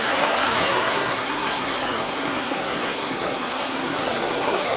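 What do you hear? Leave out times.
Small waves breaking and washing up a sandy beach.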